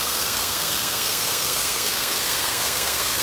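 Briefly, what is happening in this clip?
Steady, even hiss of running and splashing water from the pool area's water features.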